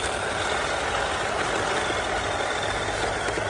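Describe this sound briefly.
Electric motor and gearbox of an MN128 RC crawler whining steadily under load as its tyres churn through mud and shallow water.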